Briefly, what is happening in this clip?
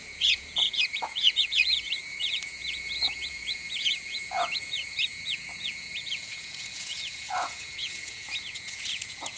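Newly hatched chicks peeping, many short, rapid, falling cheeps one after another, with a few lower clucks from a hen among them. A steady high-pitched whine runs underneath.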